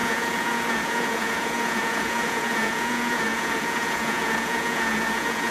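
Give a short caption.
Vitamix blender motor running steadily with a high whine over a whooshing churn as it blends a full jar of vegetables and fruit into juice.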